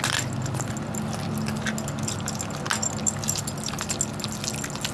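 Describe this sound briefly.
A greyhound gnawing a raw turkey leg: irregular sharp cracks and crunches of teeth on bone, with the metal tags on his collar clinking as his head works.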